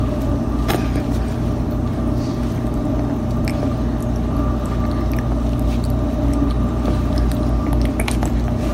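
A baby gumming and sucking on a soft piece of peach: faint wet chewing and squishing with a few small mouth clicks, over a steady hum.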